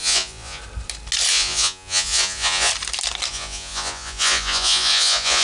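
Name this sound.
wax paper wrapper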